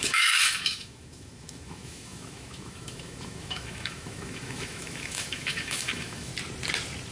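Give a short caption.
Pet food bowl clinking as it is set into a wrought-iron bowl stand.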